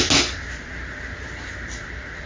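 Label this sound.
plant pot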